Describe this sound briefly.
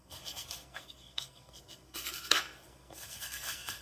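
Plastic bench scraper scraping across a floured stone countertop as it cuts through ciabatta dough, in about five short strokes.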